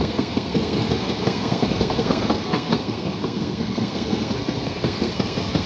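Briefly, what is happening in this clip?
Train running along the line, heard from inside the coach: a steady rumble of wheels on rail with clickety-clack and a few sharper knocks as the wheels cross rail joints.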